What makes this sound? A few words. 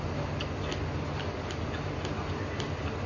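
eating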